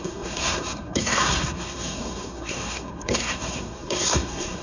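Wooden spoon stirring sugared, spiced apple slices in a glass bowl: soft scraping and rustling in a few separate strokes.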